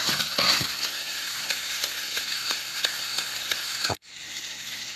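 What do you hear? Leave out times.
Battery-powered Plarail toy locomotives running on plastic track: a steady whirring rattle of small motors and plastic gears, with clicking wheels. It breaks off abruptly a few times.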